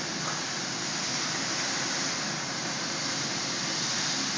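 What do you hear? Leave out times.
Steady factory-floor machinery noise, an even rushing hiss with no rhythm.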